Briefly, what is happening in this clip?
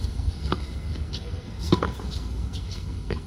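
A frontón a mano rally: a hard handball smacked by bare hands and rebounding off the concrete walls and floor, giving sharp smacks at irregular intervals.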